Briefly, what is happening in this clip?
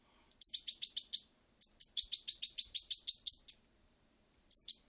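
Fledgling European goldfinch begging while being hand-fed from a stick.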